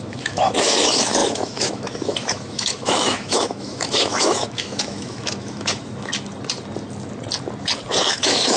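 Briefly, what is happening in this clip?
Close-miked eating sounds of braised monkfish being sucked and bitten off the bone: wet lip smacks and chewing clicks.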